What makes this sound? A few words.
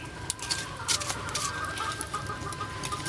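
rooster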